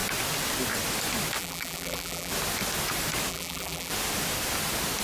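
Light, scattered clicks and ticks from a replacement Wi-Fi card and the small parts around its slot being handled and fitted inside a Panasonic Toughbook CF-31 laptop, about a dozen in all at irregular intervals.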